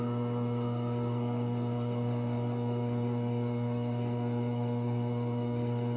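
A faint, steady low hum with fainter steady higher tones above it, unchanging.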